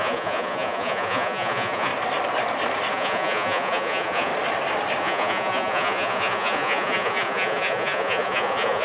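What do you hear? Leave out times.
S gauge model PRR M-1 4-8-2 steam locomotive, built on an American Flyer K-5 boiler, running steadily with its freight cars rolling on the track.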